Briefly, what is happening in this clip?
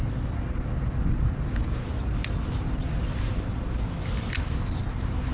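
Steady low rumble of wind on the microphone.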